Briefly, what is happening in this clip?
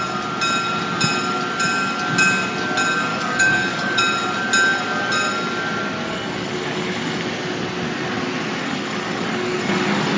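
East Erie Commercial's GE center-cab diesel switcher locomotive approaching and passing close by, its engine growing louder.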